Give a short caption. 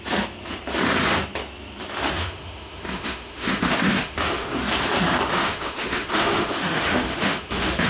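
Irregular rustling and scuffing from a person exercising in a lunge with one bare foot on an inflatable balance disc.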